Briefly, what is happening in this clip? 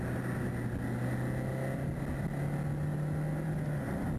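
Car engine pulling hard uphill with heavy road and wind noise. Its drone steps up and down in pitch several times as it accelerates.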